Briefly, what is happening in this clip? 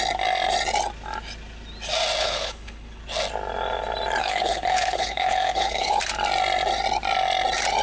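Common impala calling.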